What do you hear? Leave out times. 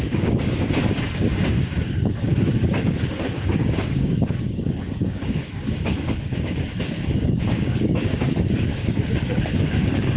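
Pakistan Railways passenger coaches running along the track, heard from an open coach window: a steady, loud rumble of wheels on rail with repeated clattering knocks as the wheels pass over rail joints.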